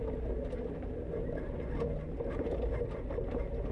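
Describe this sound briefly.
Off-road vehicle driving up a rocky dirt trail: the engine runs steadily over a heavy low rumble, with scattered knocks and rattles from the rough ground.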